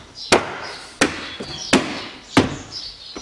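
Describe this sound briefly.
A hand knocking a Range Rover Evoque's rear door trim panel against the door, snapping its plastic retaining clips home.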